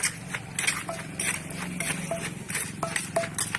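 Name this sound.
mortar and pestle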